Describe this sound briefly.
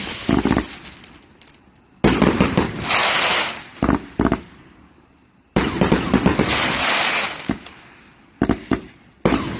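A 92-shot firework cake firing: clusters of loud bangs and crackling bursts with short gaps between them.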